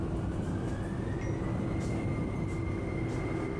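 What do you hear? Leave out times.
Interior of an MTR IKK-train accelerating in a tunnel.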